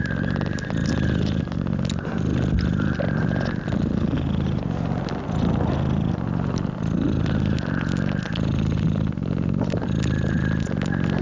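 Mother cat purring loudly and steadily as she nurses her newborn kittens.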